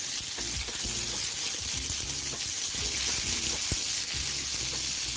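Chicken drumsticks sizzling steadily in hot oil in a frying pan as more pieces are laid in.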